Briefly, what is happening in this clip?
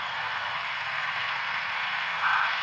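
Steady noise of dense rush-hour city traffic, mostly motorcycles with cars and buses.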